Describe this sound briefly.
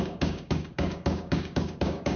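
A packet of Oreo biscuits being crushed with a rolling pin on a counter.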